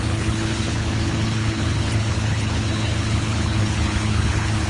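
Motorboat engine running at a steady pitch, a constant drone under a steady hiss of wind and water.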